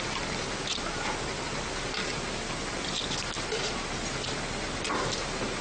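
Two cats wrestling on a tiled floor: scattered light clicks and scuffles of their paws over a steady hiss, with a quicker run of clicks around the middle.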